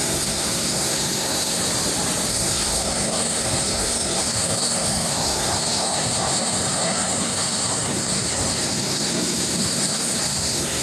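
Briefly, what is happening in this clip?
Summer cicada chorus making a steady, high-pitched drone that never lets up, with a faint steady low hum beneath.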